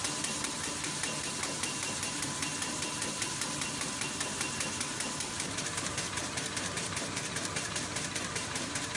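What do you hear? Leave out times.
V-bottom paper bag making machine running.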